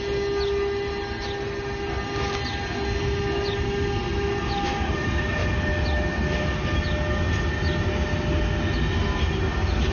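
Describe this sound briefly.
DB electric locomotive hauling a freight train past.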